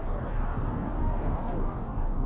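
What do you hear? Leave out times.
Steady rush of wind and road noise from a moving bicycle, with a constant low rumble and no clear breaks.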